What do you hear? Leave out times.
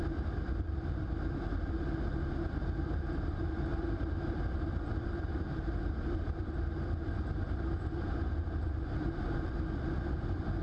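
Steady, loud rush of air through a vertical wind tunnel's flight chamber, with a constant low hum under it.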